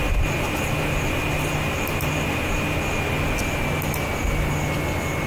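Steady background hum and hiss of the recording room, with a thin high whine that sinks slightly in pitch and a few faint clicks.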